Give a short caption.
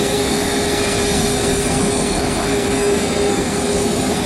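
COMAC C919 airliner taxiing, its CFM LEAP-1C turbofan engines running at low power with a steady rushing noise and a held tone.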